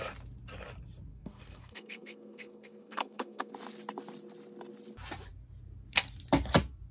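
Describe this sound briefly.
Sheets of printed paper being handled at a table.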